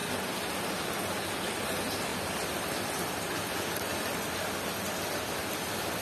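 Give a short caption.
A steady, even hiss with no distinct separate sounds.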